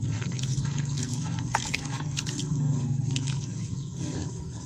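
Wet sand-and-cement shapes crackling and crumbling as hands break them apart in a basin of water, with drips and sloshing. The crackles come thick for the first three seconds or so, then thin out. A low steady hum runs underneath.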